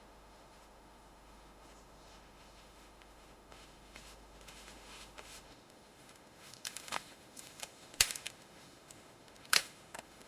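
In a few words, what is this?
twigs snapping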